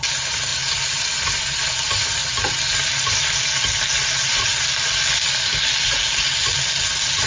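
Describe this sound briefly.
Smoked duck slices frying in a pan.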